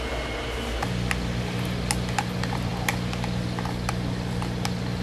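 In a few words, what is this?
knitting tool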